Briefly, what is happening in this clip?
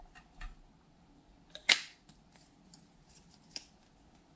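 Handling noise from small plastic bottles and tubes of colored glue being opened, squeezed and put down: about eight short clicks, scratches and rattles with quiet between them. Two of them are knocks with a short ring.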